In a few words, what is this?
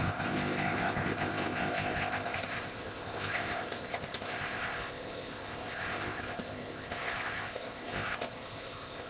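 milling machine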